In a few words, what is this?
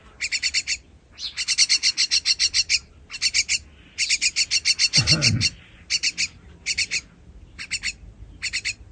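myna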